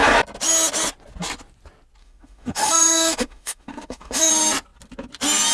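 Cordless drill-driver driving self-tapping screws into wood. The motor whines in four short, steady runs of under a second each, with pauses between.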